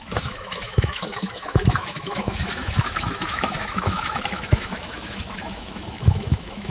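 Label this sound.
water splashing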